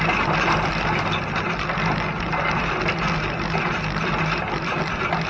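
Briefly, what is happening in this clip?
Field cultivator working through soil, its frame, chains and harrow rattling and scraping steadily over rough ground, with a tractor engine droning underneath.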